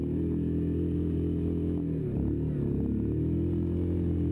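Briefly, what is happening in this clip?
Yamaha Grizzly 700 ATV's single-cylinder engine pulling steadily up a rocky hill climb.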